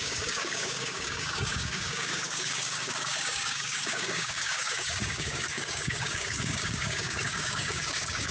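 Water trickling and lapping against the hull of a small boat moving through shallow water, a steady light wash.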